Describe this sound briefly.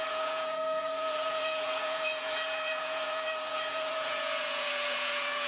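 Datron CNC mill's high-speed spindle milling aluminium, a steady high whine with cutting noise.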